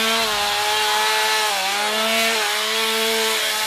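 Chainsaw running at high revs and cutting through a pumpkin. Its pitch dips briefly twice as the chain bites, about two seconds in.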